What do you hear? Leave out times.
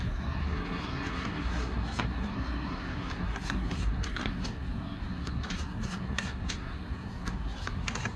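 A deck of tarot cards shuffled by hand.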